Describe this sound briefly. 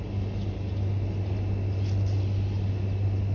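Steady low outdoor rumble with a strong hum, like distant traffic, throughout.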